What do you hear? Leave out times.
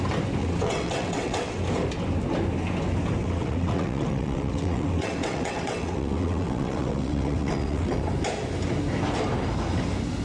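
JCB 220 LC tracked excavator's diesel engine running steadily as it works.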